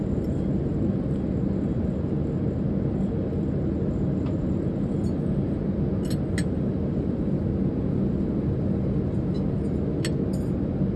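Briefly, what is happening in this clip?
Steady loud roar of an airliner cabin in flight: engine and airflow noise with a deep rumble.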